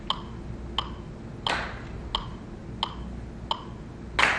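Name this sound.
hand claps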